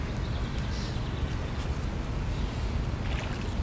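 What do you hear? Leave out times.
Steady low outdoor background rumble.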